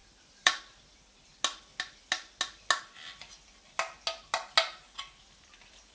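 Plastic parts of an Epson Stylus Photo PX720WD printer clicking and knocking as they are handled and fitted into the back of the printer. About eleven sharp clicks come in two clusters between a half and five seconds in; the first is the loudest.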